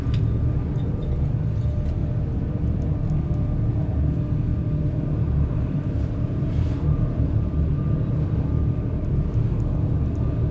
Quai des Frégates, Saint-Nazaire, France - Saint-Nazaire, buoy and beacon cemetery
Buoy and beacon cemetery and Cargill factory